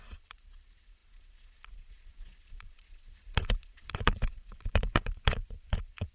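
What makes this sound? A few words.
footsteps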